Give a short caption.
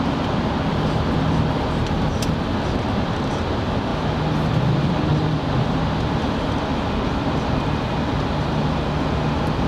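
Steady road and engine noise heard inside a car's cabin while driving through a road tunnel in traffic, with a low hum that comes and goes.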